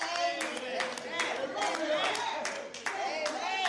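A woman singing into a microphone, her voice gliding and held on long notes, with hands clapping along about two to three times a second.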